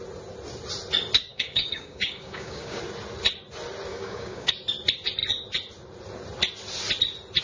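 Java sparrow giving short, sharp chipping calls in quick clusters: a run about half a second in, another around the middle, and a few more notes near the end.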